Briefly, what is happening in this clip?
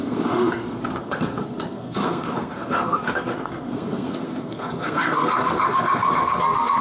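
A fine hobby blade cutting through a thin wooden dowel: scattered scrapes and clicks.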